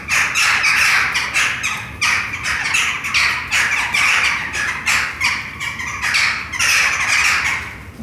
Den Haag, Netherlands - Birds fighting
Every evening around the same time there's a major dispute in our courtyard about which birds are going to sleep in which trees. Here's a short outtake (it goes on for ages). Crows, magpies, starlings and sometimes a blackbird. Seems like the current situation is encouraging birds and animals to take over the city more and more.
Recorded with a Soundfield ST350, Binaural decode.
25 March, 19:20